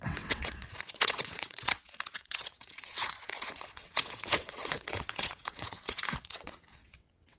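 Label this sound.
card pack wrapper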